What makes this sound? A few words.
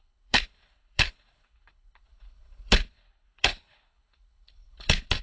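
pistol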